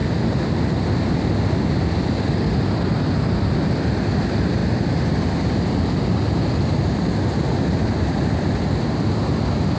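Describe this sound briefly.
Niagara Falls.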